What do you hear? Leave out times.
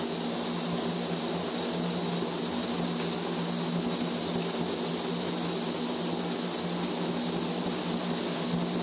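Flux-cored arc welding overhead in a steel compartment: the arc runs without a break, a steady hiss over a low hum.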